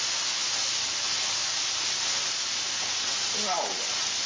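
Battered chicken of the woods mushrooms deep-frying in hot vegetable oil, a steady sizzle. The oil is running hot, so they are cooking fast.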